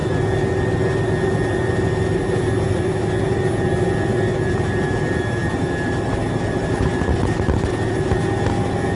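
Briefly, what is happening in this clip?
Steady machine hum made up of several constant whining tones, like a fan or blower running.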